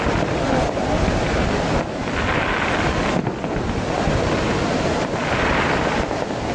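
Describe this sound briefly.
Aerial fireworks display: a continuous barrage of shell bursts and crackling.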